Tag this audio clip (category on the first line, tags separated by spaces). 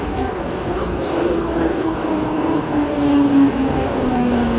Sound effects > Vehicles
city field-recording Tampere traffic tram